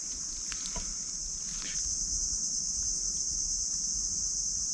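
Steady high-pitched drone of an insect chorus in tropical forest, with a couple of faint rustles in the first two seconds.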